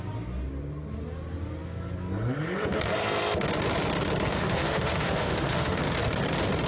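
Dodge Neon's exhaust as its engine is revved in an exhaust-sound contest: a few lower revs, then a rising rev about two seconds in to a loud, sustained high-rev hold of about four seconds, dropping off near the end.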